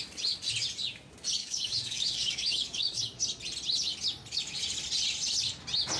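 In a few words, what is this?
house sparrow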